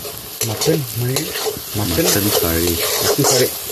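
Metal spatula stirring and scraping onions, green chillies and freshly added spice powder around a hot wok, the oil sizzling as the masala fries, with a few sharp scrapes of the spatula against the pan.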